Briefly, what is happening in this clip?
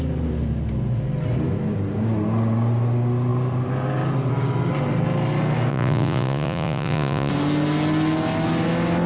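1999 Mazda Miata Spec Miata race car's 1.8-litre four-cylinder engine heard from inside the stripped, caged cabin, running hard at racing speed.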